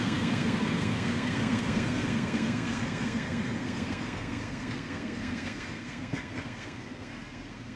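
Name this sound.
freight train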